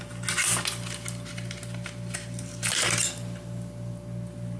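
A liquid lipstick tube and its cardboard box handled by hand: a sharp click about half a second in, then a short scraping rustle about three seconds in, with a few faint ticks between.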